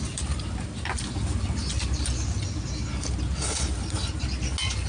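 Scattered light clicks and clinks of chopsticks against rice bowls and stainless-steel pots during a meal, the sharpest one near the end, over a low steady background.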